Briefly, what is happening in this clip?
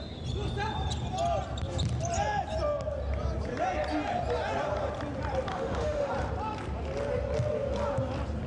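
Futsal ball being kicked and bouncing on an indoor court, with sharp strikes throughout. Players and coaches call out to each other, and the sound carries the echo of a large hall.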